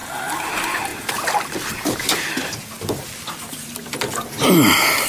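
A hooked catfish thrashing and splashing at the surface beside a boat while it is fought to the net, with a loud sudden burst about four and a half seconds in.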